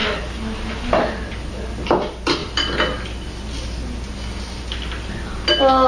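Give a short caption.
Metal spoons clinking and scraping against ceramic bowls: a scattered series of separate clinks while filling is scooped into balloons to make stress balls.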